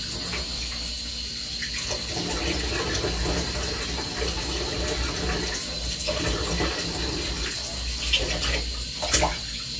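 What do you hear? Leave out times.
Kitchen sink tap running.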